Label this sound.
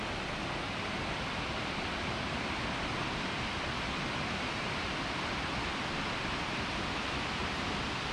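waterfall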